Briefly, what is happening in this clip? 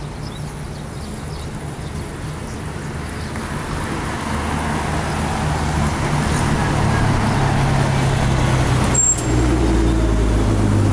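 Street traffic.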